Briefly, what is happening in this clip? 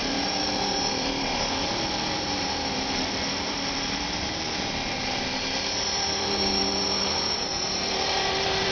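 Belt-driven, electric, collective-pitch RC helicopter flying: the steady high whine of its electric motor and drive mixed with the whir of the rotor blades, the pitch wavering up and down as it manoeuvres.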